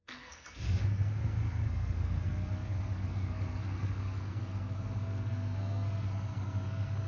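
A carbureted GM Performance 350 small-block V8 crate engine cranks briefly and catches about half a second in. It then runs steadily at a high cold fast idle, set too high by the fast-idle cam ("crazy high").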